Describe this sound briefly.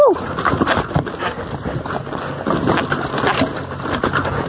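Lowered bicycle rattling and knocking as it is ridden fast over a rough, rooty dirt trail, its underside repeatedly striking the ground, with tyre noise throughout.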